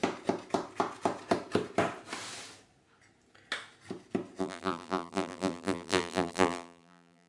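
A knife sawing through a cheesecake's crumbly grated cocoa-shortcrust topping in a baking tin: quick scraping strokes about four a second. They come in two runs, with a pause of about a second between them.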